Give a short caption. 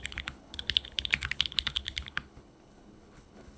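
Fast, continuous typing on an Axiom Studios Typ60 mechanical keyboard: Jwick black nylon switches on a carbon fiber plate in an O-ring mount, with Cherry clip-in stabilizers and GMK keycaps.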